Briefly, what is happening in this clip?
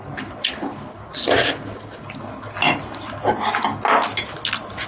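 Close-miked eating of braised short ribs: wet chewing and mouth sounds mixed with spoon and chopsticks clicking against the dish, in short separate bursts throughout.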